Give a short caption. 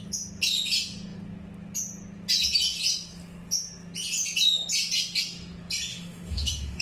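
Pet bird chirping in short, quick calls again and again, over a steady low hum.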